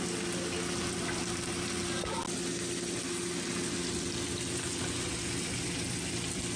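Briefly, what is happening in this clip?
Diced chicken sizzling in oil in a frying pan on an electric stove: a steady frying hiss.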